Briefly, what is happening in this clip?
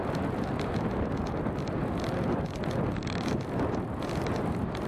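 Steady wind rush buffeting the microphone of a moving action camera, mixed with road noise, unbroken throughout.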